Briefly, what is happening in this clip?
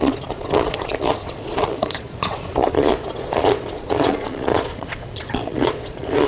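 Close-up eating: a person chewing and crunching mouthfuls of rice with fried potato and vegetables, full of irregular small wet mouth clicks and crackles.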